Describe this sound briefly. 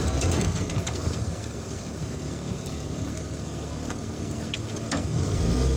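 Off-road 4x4's engine running as it crawls over a rough dirt track, heard from inside the cabin, with scattered knocks and rattles from the bumps.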